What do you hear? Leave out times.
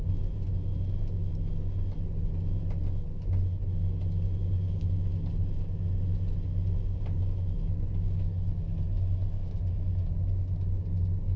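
ICE 1 high-speed train running at speed, heard inside a passenger coach as a steady, loud rumble with a low hum.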